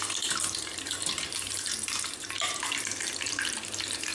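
Bread pressed into a steel katori deep-frying in hot ghee: a steady crackling sizzle full of small pops.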